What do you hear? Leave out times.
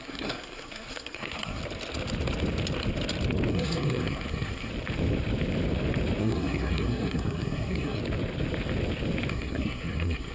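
Mountain bike rolling over a rocky dirt trail: wind rumbling on the camera's microphone over the rattle and crunch of tyres on gravel, with frequent sharp clicks and knocks as the bike hits stones.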